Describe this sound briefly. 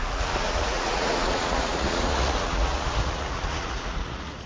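SUV driving slowly on a dirt road, heard from inside the cabin: a steady low rumble of engine and tyres.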